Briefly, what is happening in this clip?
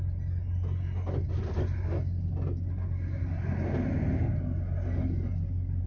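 Truck engine running steadily, heard from inside the cab as a low drone while the truck drives slowly, with scattered short knocks and rattles.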